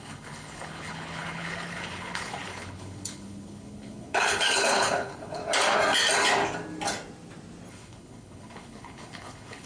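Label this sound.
food pouch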